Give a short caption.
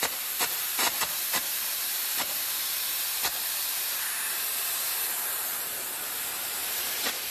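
Carbon air arc gouging steel: a loud compressed-air hiss with the arc crackling and spitting as molten metal is blown out. It is cutting away under the piston around a seized nut to open a gap for a wedge.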